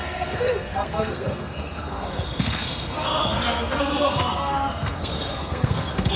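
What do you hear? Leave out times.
Indoor volleyball game in a large, echoing hall.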